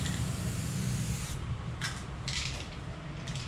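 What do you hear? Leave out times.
Aerosol spray paint can hissing in repeated short bursts as black fill is sprayed onto a wall, over a steady low rumble.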